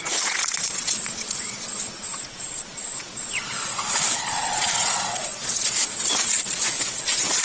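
Outdoor forest ambience: irregular rustling and crackling, a steady high pulsing tone, and a short bird call about three and a half seconds in.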